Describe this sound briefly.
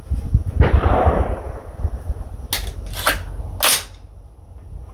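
Rifle gunshots on an outdoor range.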